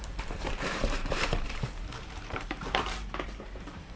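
Food packaging rustling and crinkling as it is handled, with a few light knocks on the counter.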